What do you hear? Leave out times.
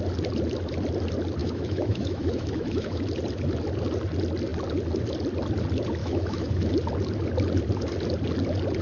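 Water bubbling and dripping in separate gurgling plops.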